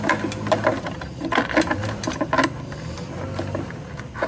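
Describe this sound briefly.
Irregular clicks, taps and rattles of hands fitting a replacement control board into a Graco airless paint sprayer's control box and working its parts into place, coming in clusters over a steady low hum.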